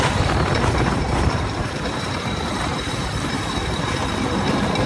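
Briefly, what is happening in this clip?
Farmall M tractor's four-cylinder engine being started.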